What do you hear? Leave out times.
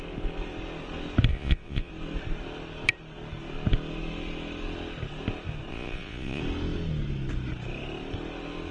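Yamaha Breeze 125 quad's single-cylinder four-stroke engine running under way, its pitch falling and climbing again several times as the throttle is eased off and opened.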